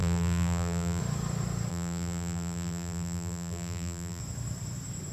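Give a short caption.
Insects droning with a steady high pitch, over a low traffic rumble.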